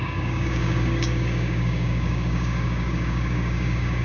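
Steady low electrical hum from an electric guitar amplifier left on while the guitar is not being played, with a faint click about a second in.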